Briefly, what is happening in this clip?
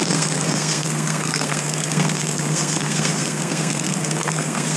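Small twig campfire crackling with irregular sharp pops, over a steady low hum.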